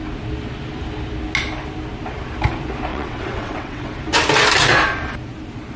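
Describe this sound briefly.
Kitchenware clatter as a salmon fillet is moved from an air fryer basket onto a plate with a spatula: a few single clicks and taps.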